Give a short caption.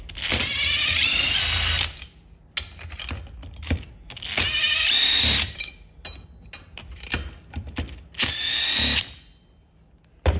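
Power screwdriver whirring in four short bursts, backing out the cylinder screws of a Husqvarna 252RX brushcutter's two-stroke engine so the cylinder can come off. Metal tools and small parts click and knock in between.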